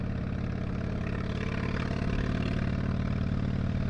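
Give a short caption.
2007 Harley-Davidson Dyna Street Bob's Twin Cam 96 V-twin running at a steady, low engine speed.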